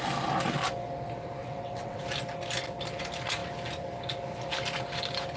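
Small metal clock-movement parts and tools clicking lightly as they are handled and set down on a towel-covered bench, with a few irregular clicks spaced about a second apart over a faint steady hum.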